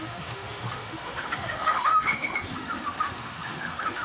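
A chicken clucking, in a quick run of short calls from about one and a half seconds in to about three seconds.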